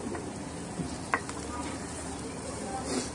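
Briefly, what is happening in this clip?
Chicken tikka sizzling on metal skewers over a charcoal grill, a steady crackling hiss. A few sharp clicks as the skewers are handled and turned.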